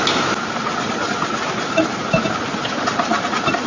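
A cold stick of butter being grated on a stainless steel box grater: faint, soft rasping strokes, with a couple of light taps about two seconds in.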